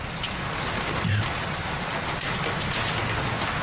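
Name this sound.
rain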